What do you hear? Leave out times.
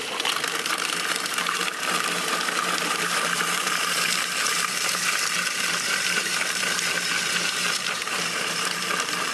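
Food processor motor running steadily at speed, its blade churning whole rotten eggs, shells included, into liquid.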